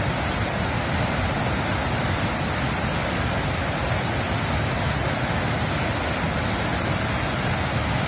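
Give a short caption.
River water pouring over a low weir and churning into whitewater below: a steady, even rush.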